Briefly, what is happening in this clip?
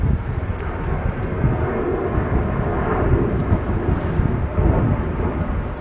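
Wind buffeting the microphone.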